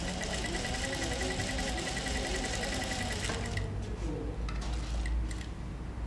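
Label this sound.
sewing machine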